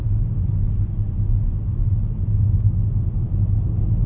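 Steady low rumble inside the cabin of a 2017 Nissan Maxima cruising at an even speed: engine and tyre noise.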